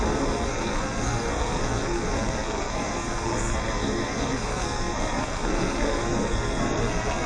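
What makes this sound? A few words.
bird chirps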